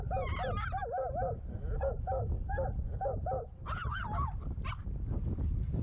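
Hunting dogs whining and yelping in a run of short, wavering calls, with a higher, more excited burst about three and a half seconds in, over a steady low rumble.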